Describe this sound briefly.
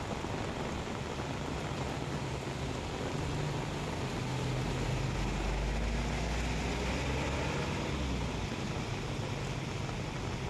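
Heavy rain pouring steadily onto pavement and grass, with runoff water.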